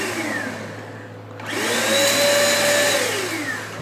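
An electric appliance motor winding down. About one and a half seconds in it starts again, spins up to a steady whine, and winds down near the end.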